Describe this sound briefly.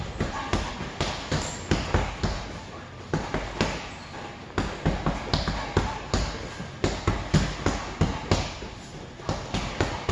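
Hanging heavy punching bag struck in fast flurries of punches.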